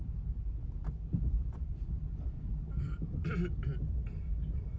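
Car cabin noise while driving slowly over a rough, waterlogged gravel road: a steady low engine and road rumble with a few sharp knocks from bumps, and a short burst of noise about three seconds in.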